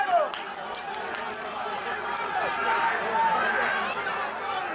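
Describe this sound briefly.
Several people shouting and cheering at once, excited high-pitched voices, as a team celebrates a goal.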